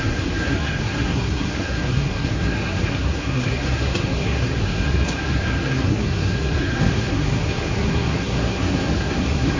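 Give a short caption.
Steady rumble of a C-17 Globemaster's turbofan engines at low power, heard inside the cockpit, with a thin steady high whine over it.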